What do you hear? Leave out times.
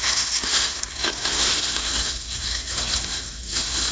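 A wooden trap stake being pounded into the ground.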